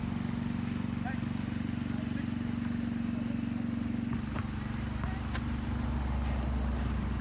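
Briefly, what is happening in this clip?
A steady low motor hum throughout, with a few sharp thuds of a basketball bouncing on the asphalt driveway and hitting the hoop, and players' voices calling out now and then.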